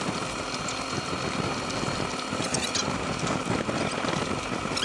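Small boat's outboard motor running steadily, cutting in just after the start.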